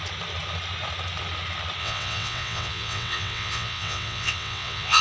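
Silicone spatula stirring butter into a simmering mixture of milk, sugar and bread in a steel pot on a gas burner, with a steady hiss underneath and faint scraping ticks. There is a brief louder knock near the end.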